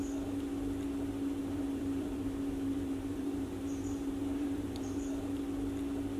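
Steady machine hum holding one constant low tone. A few short, faint high chirps come through it, and there are two faint clicks, about a second apart from the start and again about four and a half seconds in.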